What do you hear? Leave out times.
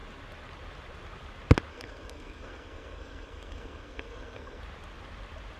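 Rain falling.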